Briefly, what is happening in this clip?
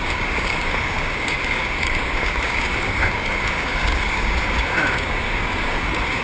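Whitewater rushing and splashing around an inflatable kayak running a rapid, over a low, uneven rumble of wind on the microphone.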